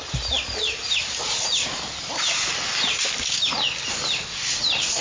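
Chickens calling: many short, high, falling chirps a few times a second, faint, with scattered light clicks and rustles.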